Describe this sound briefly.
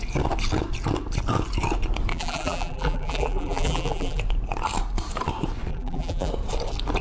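Thin, clear ice being bitten and chewed: a dense run of sharp crunches and cracks as the ice breaks between the teeth.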